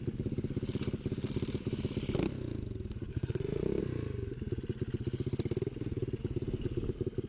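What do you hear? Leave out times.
Pit bike's small single-cylinder engine running under way.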